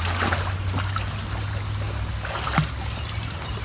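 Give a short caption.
German Shepherd dog-paddling through a stream, water splashing and sloshing around her as she swims.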